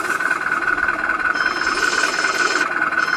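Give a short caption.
Steady whine and gear noise from small radio-controlled model vehicles as a six-wheeled 1/16-scale army truck creeps forward.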